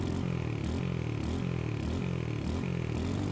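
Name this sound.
tiller engine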